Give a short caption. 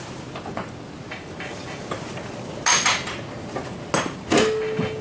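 Light clinks and taps of handling a garage door opener's manual release and its small cable.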